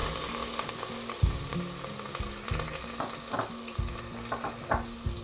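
Chopped onions sizzling in hot oil in a stainless steel pan, loudest just after they go in and slowly dying down, with a few light clicks.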